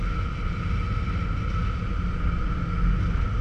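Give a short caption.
Motorcycle in motion on a wet road: a steady engine and wind rumble on the rider's camera microphone, with tyre hiss from the wet surface and a steady high whine over it.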